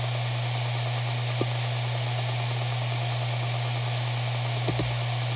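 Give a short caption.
Maxtor MaXLine Pro 500 7200 RPM hard drive spinning with a steady hum.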